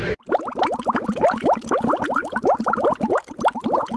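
Water bubbling: a quick, uneven string of short rising plops, several a second, starting abruptly just after the start.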